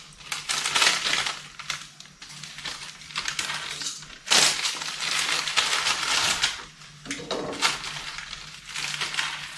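Irregular crackling and rustling from hands handling food and its packaging over a pot on the stove, with the loudest burst about four and a half seconds in. A steady low hum runs underneath.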